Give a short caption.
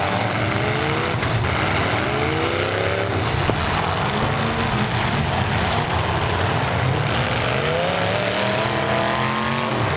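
Several V8 demolition derby cars' engines revving up and down together, their pitches rising and falling over and over as the cars push and ram.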